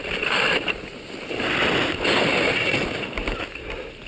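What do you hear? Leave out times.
Skis carving and scraping over packed snow through a series of turns, with wind rushing over the helmet-mounted camera's microphone.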